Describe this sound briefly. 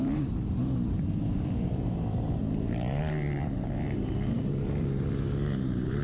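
Yamaha YZ250F four-stroke single-cylinder dirt bike engine riding along a trail, revving up and easing off over and over, its pitch rising and falling with the throttle and gear changes.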